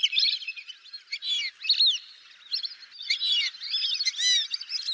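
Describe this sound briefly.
Fulvous whistling ducks calling with repeated squeaky whistles.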